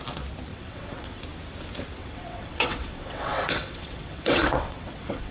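Metal spoon stirring salad in a bowl, clinking sharply against the bowl three times about a second apart in the middle of the stretch.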